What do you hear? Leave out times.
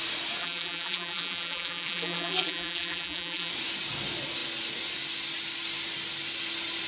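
Laser cutting machine cutting steel plate: the pressurised gas jet at the cutting nozzle gives a loud, steady hiss. A steady hum sounds under it for the first two-thirds.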